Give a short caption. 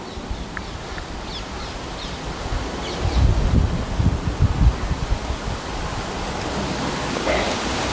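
Outdoor wind noise, a rushing hiss that slowly grows louder.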